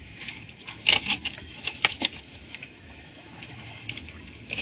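Wet eels being lifted and dropped into a styrofoam box on a wooden boat: scattered knocks and slaps, a few close together about a second in and again around two seconds in, over a low steady rumble.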